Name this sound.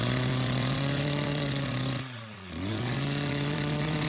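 brush cutter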